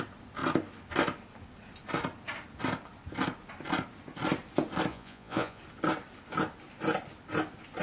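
Scissors snipping through the four-layer cotton seam of a sewn jeogori, outer fabric and lining together, trimming the seam allowance down to 1 cm. The snips come steadily at about two a second and stop shortly before the end.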